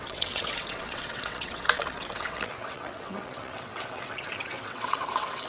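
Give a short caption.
Boiled vegetable dye water poured from a metal pot through a mesh strainer into a glass jug, a steady trickling pour. It comes in separate pours.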